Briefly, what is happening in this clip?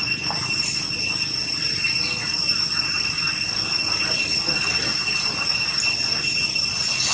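Steady, high-pitched insect chorus holding two unchanging tones.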